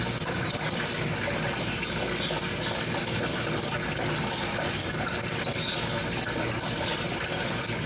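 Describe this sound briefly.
Aquarium filter running: steady water trickling with many small bubbling pops over a low hum.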